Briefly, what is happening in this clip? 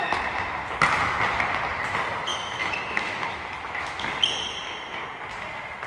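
Soccer balls being kicked and bouncing with sharp, irregular thuds, mixed with short high-pitched squeaks, echoing in a large hall.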